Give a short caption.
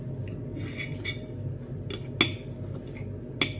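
Metal fork and knife clinking and scraping against a glass plate while food is cut and picked up: scattered light clicks.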